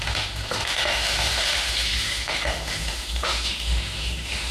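Crushed garlic and phutana (Odia five-spice seeds) sizzling in a spoonful of hot mustard oil in a metal kadai. A spatula stirs them and scrapes and taps against the pan a few times.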